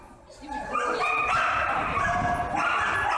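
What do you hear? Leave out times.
A dog barking and yapping almost without pause, high-pitched and excited, with a couple of short breaks.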